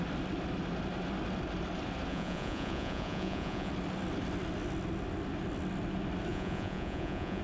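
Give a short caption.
Steady road and traffic noise while driving through city traffic: a low engine and tyre rumble.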